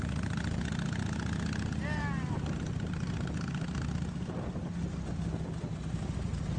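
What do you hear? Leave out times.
Harley-Davidson V-twin motorcycle engines running steadily while riding at parade pace, with wind on the microphone.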